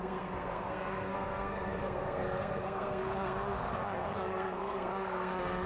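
Outboard engine of a racing speedboat running flat out, a steady high-revving drone whose pitch wavers slightly.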